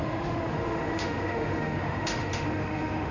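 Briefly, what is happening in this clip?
Dubai Metro train running, heard from inside the carriage: a steady rumble and hiss with a faint hum and a few light clicks.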